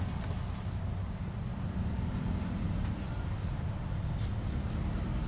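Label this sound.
traffic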